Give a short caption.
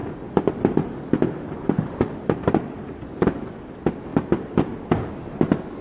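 Aerial firework shells bursting in a rapid barrage.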